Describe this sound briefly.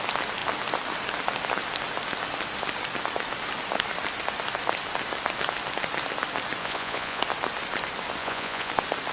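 Steady rain falling, an even hiss dotted with many separate drops striking close by.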